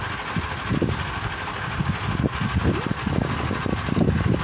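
An engine running steadily, with low rumble on the microphone.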